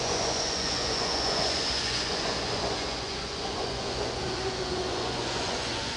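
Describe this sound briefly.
Electric train running on a nearby track.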